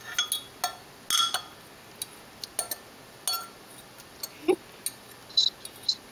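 Metal fork clinking and scraping against a glass measuring cup as whisked egg is scraped out into a pan: about a dozen irregular, sharp clinks, the loudest about a second in.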